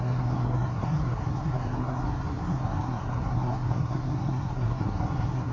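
A steady, low mechanical hum, like an engine idling.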